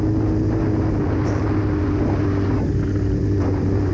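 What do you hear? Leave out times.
Sport bike's inline-four engine idling steadily, its note wavering.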